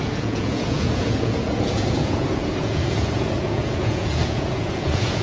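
Refrigerator crushing and sorting line machinery running with a loud, steady rumble and hiss, as crushed refrigerator material pours from a discharge chute into a sack.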